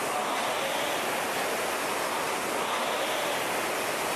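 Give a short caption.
Several Concept2 rowing machines running together: the air-braked flywheel fans make a steady loud whooshing rush that swells slightly with the strokes.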